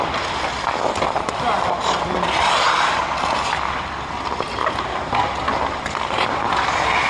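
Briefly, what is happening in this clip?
Ice hockey skates scraping and gliding on the ice, with sharp clacks of sticks and puck, in a large indoor ice rink.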